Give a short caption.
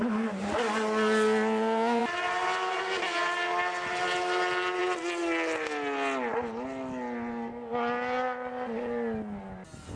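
Racing engines revved hard up through the gears on a hill climb: each run climbs steeply in pitch, drops back at a gearchange and climbs again.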